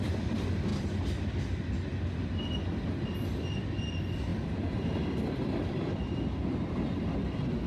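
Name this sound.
freight train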